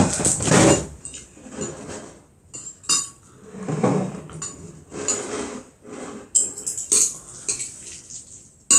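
Metal chopsticks clinking and scraping against a ceramic plate of noodles in a string of short, irregular clinks, with a louder clatter just under a second in.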